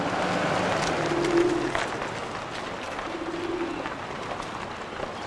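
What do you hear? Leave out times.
Doves or pigeons cooing.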